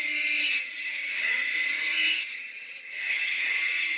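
Several modified racing snowmobiles' two-stroke engines revving hard, their pitch rising and falling as the sleds race through a turn. There is a short lull about two and a half seconds in, then the next sleds come through at full throttle.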